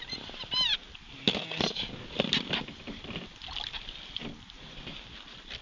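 Ice-fishing handling sounds: a quick run of short squeaks about a second in, then scattered knocks and rustles of gear and clothing as a perch is hauled up through the ice hole and taken in hand.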